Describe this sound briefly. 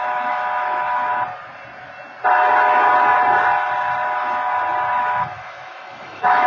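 Automated wayside horn at a railroad grade crossing sounding a chorded train-horn blast again and again to warn road traffic of an approaching train.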